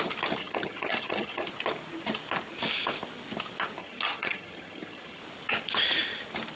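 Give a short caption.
Cats' claws and paws faintly clicking and tapping on a tile floor in an irregular patter as they pounce and bat at a spider, with a few short soft rustles in between.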